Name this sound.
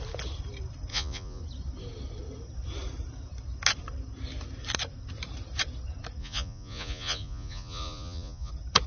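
hoe blade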